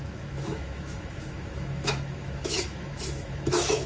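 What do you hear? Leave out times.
Metal spoon stirring dry flour in a steel pot: a soft scraping with irregular sharp clinks where the spoon knocks against the pot's sides, over a steady low hum.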